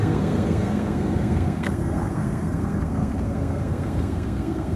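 Two CC 201 diesel-electric locomotives working in tandem, their engines giving a steady low drone under load as they haul a passenger train away from a station. A single sharp click sounds about two seconds in.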